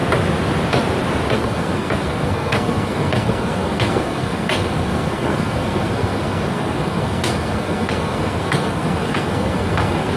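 Hand-held blade chopping into wood: a steady run of sharp chops about two-thirds of a second apart, stopping for about three seconds midway and then resuming. A steady rush of river water runs underneath.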